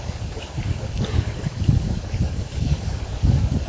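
Wind buffeting the camera's microphone, a low, uneven rumble that rises and falls in gusts.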